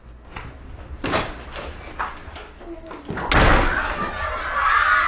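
A door slamming shut about three seconds in, after a few lighter knocks, followed by muffled voices.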